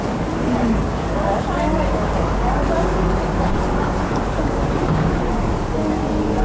N Quay, Padstow, UK - Padstow Harbour
A bit breezy but a quiet Sunday afternoon off season.
England, United Kingdom, 7 March 2022, 15:00